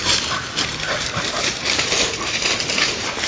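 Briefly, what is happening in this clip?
Two puppies play-fighting and chasing over grass strewn with dry leaves: scuffling and rustling with many short crackles, mixed with small dog sounds.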